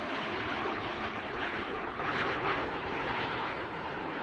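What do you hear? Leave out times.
A formation of Snowbirds Canadair CT-114 Tutor single-engine jets passing overhead.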